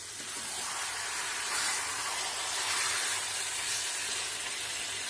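Raw chicken pieces sizzling in hot oil and spice paste in a kadai over a high gas flame as a spatula turns them. The sizzle swells over the first second and then holds steady.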